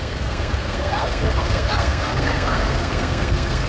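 Old four-wheel-drive truck's engine running, a steady low rumble that becomes more even near the end.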